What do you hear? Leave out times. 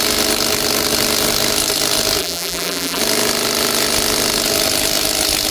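Bauer brushless 3/8-inch cordless impact wrench hammering on a 30 mm trailer lug nut. It gives two brief blips.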